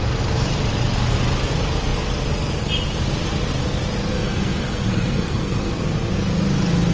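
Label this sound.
traffic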